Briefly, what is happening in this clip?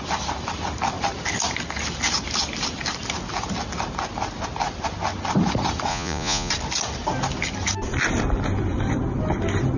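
Rabbit crunching crisp cucumber and carrot slices: rapid, close-up bites and chewing.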